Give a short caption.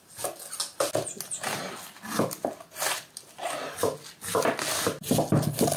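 Knife chopping cabbage on a wooden cutting board.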